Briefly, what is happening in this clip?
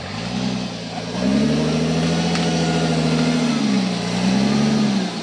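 Jeep rock crawler's engine running at low throttle.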